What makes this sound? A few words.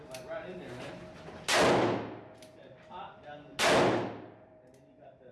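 handgun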